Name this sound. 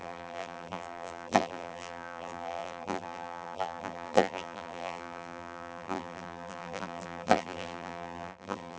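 tennis racket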